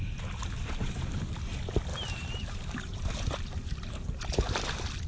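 Water splashing and sloshing at the side of a kayak as a small hooked redfish is brought in, with scattered clicks and knocks and a steady low rumble. A brief high chirp comes about two seconds in.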